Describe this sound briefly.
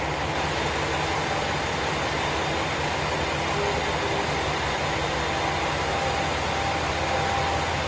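Diesel railcar engines idling steadily, a low even throb.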